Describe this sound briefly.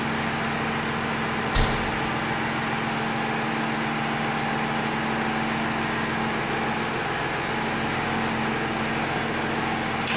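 Farm tractor's diesel engine running at low revs.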